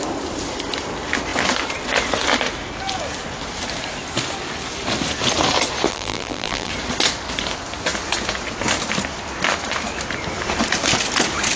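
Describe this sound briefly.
Mountain bike coming down a rocky dirt trail: tyres rolling and crunching over stones and roots, with scattered knocks and clatters as the bike rattles over rock.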